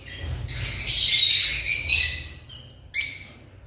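Lovebirds calling: a run of high-pitched chirps for the first couple of seconds, then two short calls near the end.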